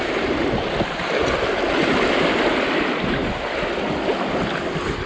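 Rushing water of a creek rapid splashing steadily around a kayak, with wind rumbling on the microphone.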